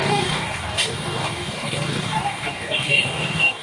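Busy market street: a motor vehicle's engine running close by under scattered voices of passers-by. Near the end there is a short high steady tone, and the sound drops off suddenly.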